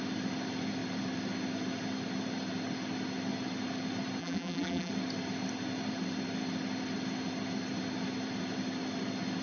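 Steady kitchen-appliance hum, with a low drone and an even hiss, while vegetables and meat cook in a frying pan on the cooktop.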